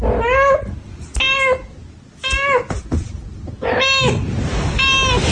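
A Scottish Straight cat meowing five times, short rising-and-falling meows about one a second, as she brings back her ball and asks for it to be thrown again.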